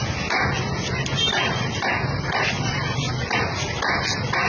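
Hand claps keeping a steady beat of about two a second, a little uneven near the end, over a low murmur of background voices.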